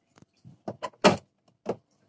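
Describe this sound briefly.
Sharp clicks and knocks from handling a top-loading washing machine's lid and controls.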